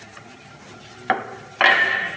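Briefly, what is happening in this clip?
Wooden rolling pin rolling over a floured slab of butter kneaded with flour on a granite counter: a faint rubbing with small ticks.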